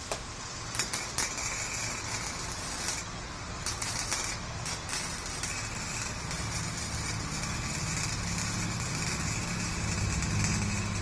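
Electric arc welding on a garage door spring: sputtering crackles as the arc is struck, settling into a steady crackling sizzle. A low hum joins in during the second half.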